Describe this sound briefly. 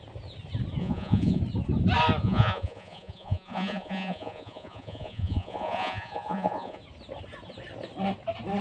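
A flock of domestic geese honking while they feed.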